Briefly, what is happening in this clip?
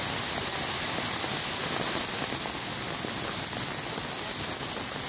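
Torrential rain pouring steadily onto a wet street and pavement, an even, unbroken hiss.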